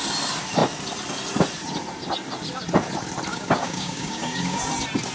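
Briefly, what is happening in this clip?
Hammering.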